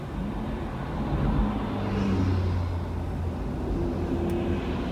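City road traffic heard from inside a car: a steady low engine rumble, with a heavier engine hum swelling about a second in and easing off over the next couple of seconds.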